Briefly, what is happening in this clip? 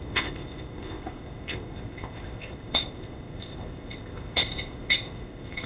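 Chopsticks clicking and tapping against ceramic plates and bowls during a meal, in irregular sharp taps, sometimes in quick pairs or small clusters.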